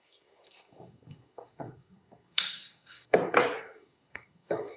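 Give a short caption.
Hands reassembling a Hitachi G18DSL cordless angle grinder: irregular clicks, taps and knocks of the aluminium gear head, screws and screwdriver.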